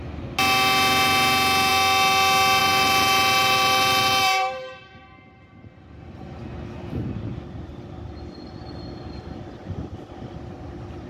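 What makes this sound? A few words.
train horn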